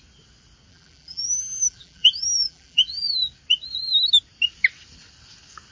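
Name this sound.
monkey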